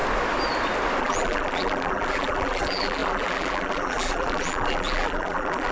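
Steady rush of river rapids, with a small bird's short chirping calls repeating over it about once a second.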